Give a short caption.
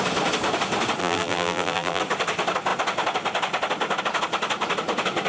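Unrebuilt Bulleid Pacific steam locomotive approaching under steam.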